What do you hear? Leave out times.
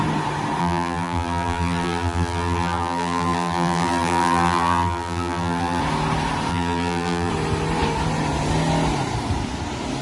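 BMW 330i (G20) turbocharged 2.0-litre four-cylinder engine revving hard while the car drifts.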